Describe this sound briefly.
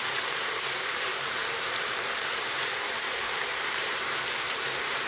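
Hand pepper mill grinding in short ratcheting clicks over a steady sizzle of courgettes, carrots, peppers and smoked sausage frying in a Moulinex Cookeo multicooker pot.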